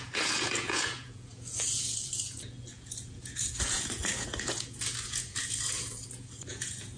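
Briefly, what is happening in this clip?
Hands handling and opening small plastic containers, in short crackly, scratchy bursts separated by pauses, over a faint steady low hum.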